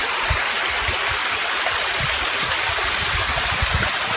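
Small creek running, a steady rushing of water, with soft low thuds underneath.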